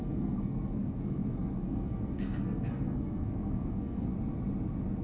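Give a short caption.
Steady cabin noise of an Airbus A330-300 in descent: the jet engines' drone and the rush of air past the fuselage.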